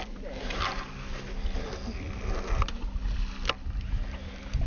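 Wind buffeting the microphone on an open fishing boat, over a steady low hum, with a few sharp clicks and a brief swish about a second in.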